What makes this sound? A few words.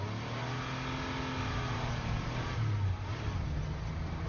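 car engine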